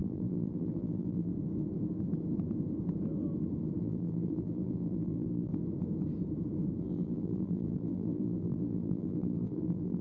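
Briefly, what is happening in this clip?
Steady, loud cabin noise inside a Boeing 737-800 climbing after takeoff: the CFM56 engines at climb power blending with the rush of air past the fuselage, a deep even drone without changes.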